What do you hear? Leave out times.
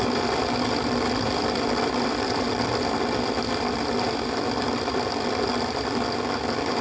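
High-speed rotor of an active-magnetic-bearing rig, delevitated at about 8000 RPM, running down on its backup (catcher) ball bearing: a loud, rapid mechanical rattle with many steady tones, slowly easing.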